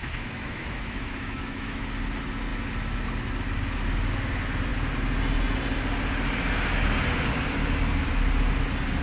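A steady motor hum that grows louder and swells about six to eight seconds in, after a few faint clicks at the start.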